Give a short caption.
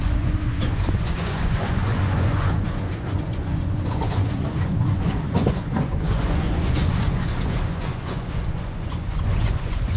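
Chairlift machinery running at the loading station: a steady hum, with repeated clacks and rattles as chairs and the haul rope pass over the station wheels.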